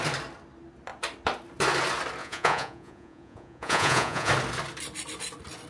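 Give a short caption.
A freshly poured mold being broken apart in a metal tray, with hard knocks and clinks of mold chunks and the iron casting, and a metal scraper grating and chipping at the mold material.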